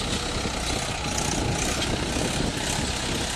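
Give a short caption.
Mahindra 475 DI tractor's diesel engine running steadily under load while pulling a tine cultivator through dry soil.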